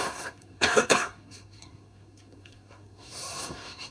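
Ramen noodles being slurped in short, noisy bursts: a brief slurp at the start, a louder, sharper burst about a second in, and a longer slurp a little after three seconds.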